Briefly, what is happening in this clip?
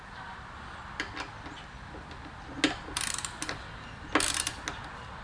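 Irregular light clicks, taps and small rattles of metal parts and hand tools as a Keihin PE28 carburetor is fitted and fastened to a small motorcycle engine's intake manifold.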